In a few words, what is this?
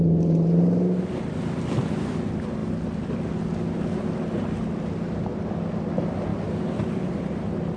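motorboat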